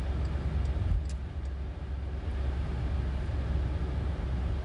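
Steady low rumble of a car on the move, engine and road noise heard from inside the cabin, with a small thump about a second in.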